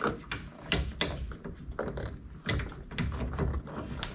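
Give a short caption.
Irregular clicks and light knocks of a mirror's clamp bracket being handled and fitted onto a roll-cage bar.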